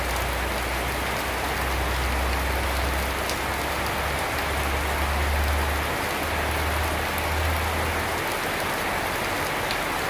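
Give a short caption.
Steady rain falling on garden foliage and a wet paved yard with puddles.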